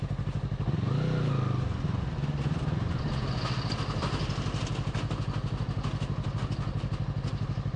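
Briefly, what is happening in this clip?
Yamaha R25's 250cc parallel-twin engine running at low riding speed, its revs rising and falling several times with the throttle.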